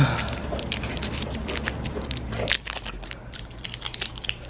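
Small plastic wrapper crinkling and crackling as it is handled by hand, in an irregular run of sharp crackles.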